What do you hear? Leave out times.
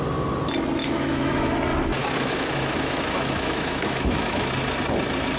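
A vehicle engine running steadily.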